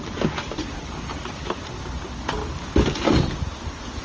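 Things being moved about and set down on a wooden picnic table: a few light clicks, then two loud knocks close together about three seconds in.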